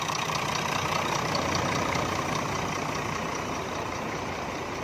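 Turbocharged Weichai diesel engine of a bus chassis idling steadily, with a fast, even clatter; it grows a little quieter after about three and a half seconds.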